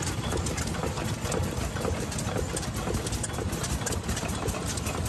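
Old single-cylinder stationary farm engine running at a slow idle, its flywheels turning, with a steady, even beat.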